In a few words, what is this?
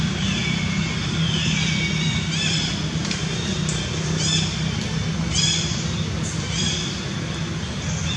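animal calls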